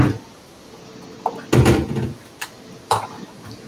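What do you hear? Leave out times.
A few sharp knocks and clatters of kitchen items being handled and set down on a counter.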